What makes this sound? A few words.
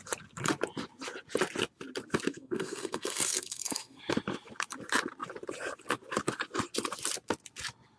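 card pack wrapper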